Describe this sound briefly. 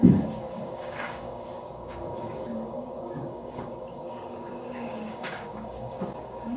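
Scattered clicks and knocks of objects being handled and set down, like a cabinet door or items on a counter, over a steady hum.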